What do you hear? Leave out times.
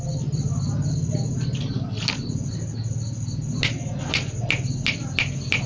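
A single sharp click.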